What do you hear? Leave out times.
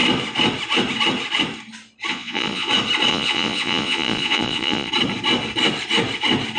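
Jeweller's piercing saw cutting through a 1.2 mm sheet of old-coin metal, quick even back-and-forth strokes as the inside of a chain link is sawn out.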